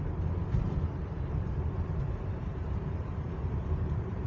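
Inside a moving car's cabin: steady low engine and road rumble while driving at speed.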